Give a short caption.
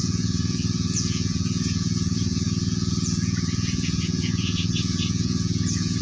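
An engine running steadily, an even low hum that never changes.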